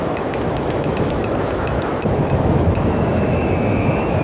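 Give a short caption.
Steady rush of fast-flowing tidal current, with runs of quick, even ticking from a spinning reel being cranked to retrieve a jigged shad lure.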